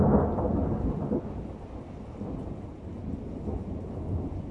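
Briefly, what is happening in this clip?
Thunder.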